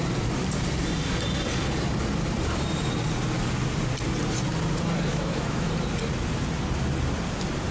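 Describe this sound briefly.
Steady low rumble of busy restaurant background noise, with a murmur of other diners' voices and a few faint clicks.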